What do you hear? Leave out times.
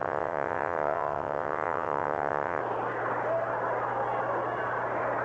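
Steady murmur of a large ballpark crowd between pitches, heard through an old narrow-band radio broadcast, with a constant low hum underneath.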